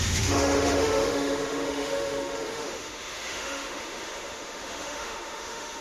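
Amtrak passenger train rolling past with a steady low rumble from its cars. A locomotive horn chord sounds about half a second in and holds for about two and a half seconds, then the rumble continues more quietly.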